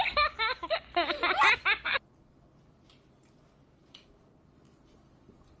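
A person's voice, chattering or laughing, that stops abruptly about two seconds in. Faint room sound with a couple of soft clicks follows.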